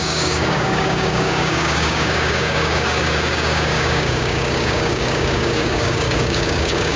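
An engine running steadily with an even low hum, under a general hiss of activity at a rescue site.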